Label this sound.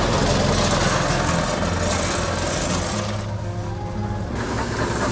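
go-kart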